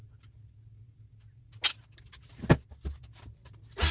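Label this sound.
electric screwdriver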